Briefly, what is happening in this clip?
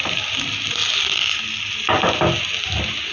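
Oil sizzling in a pan as stuffed wheat-dough patties shallow-fry, a steady high hiss throughout.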